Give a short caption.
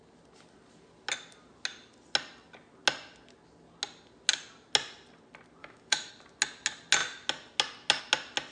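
Metal spoon knocking repeatedly against a bowl while mashing banana slices into whipped topping.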